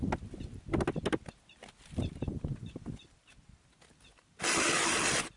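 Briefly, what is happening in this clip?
Wreckage of a torn-down camper being pulled apart by hand: irregular knocks, clatters and scrapes of wood framing and metal siding.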